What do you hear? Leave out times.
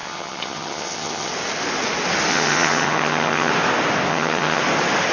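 Sea surf washing over a rocky shore.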